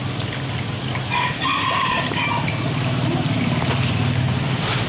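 A rooster crows once in the background about a second in, its call broken into three short pieces, over a steady low hum. After that comes the noise of water being poured into a pot of raw chicken drumsticks.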